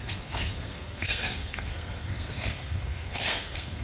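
A steady, high-pitched insect drone, with a handful of irregular footsteps rustling through dry leaf litter.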